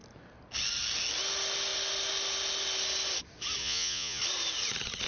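Makita cordless drill-driver driving long screws through a flag hinge into a uPVC door without pilot holes. It makes two runs: the first starts about half a second in and lasts nearly three seconds with a steady whine, and after a brief stop a second run of about two seconds follows.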